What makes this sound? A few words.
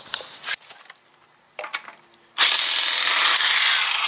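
impact wrench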